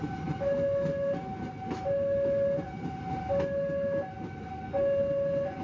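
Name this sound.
level crossing alarm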